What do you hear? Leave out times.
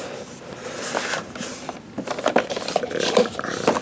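Cardboard action-figure box with a clear plastic window being handled: soft rubbing and rustling.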